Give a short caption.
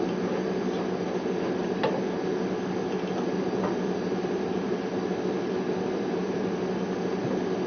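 Steady hum and whir of a running DEC AlphaServer 1000 and its cooling fans, with a few sharp mouse clicks.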